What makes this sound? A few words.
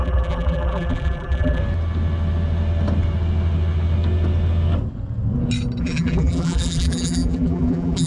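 tow truck winch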